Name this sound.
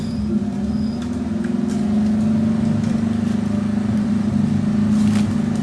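car engine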